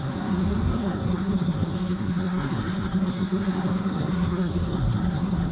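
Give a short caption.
FPV multirotor's electric motors and propellers buzzing steadily in flight, heard loud and close from the camera on board.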